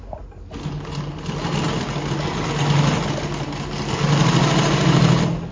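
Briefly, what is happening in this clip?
Consew 146RB-1A-1 industrial walking-foot zigzag lockstitch sewing machine stitching a zigzag seam through vinyl. A few clicks come first.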